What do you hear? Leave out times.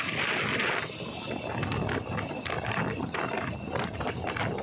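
Wind buffeting the microphone in uneven gusts, over road noise from a vehicle moving along the road.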